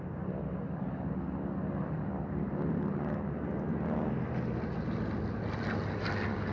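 Piston-engine propeller aircraft flying past in the air-show raid re-enactment: a steady engine drone whose pitch shifts as the planes pass.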